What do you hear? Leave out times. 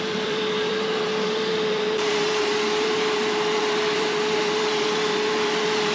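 Air-fed paint spray gun hissing steadily over the even hum of its air supply while spraying paint.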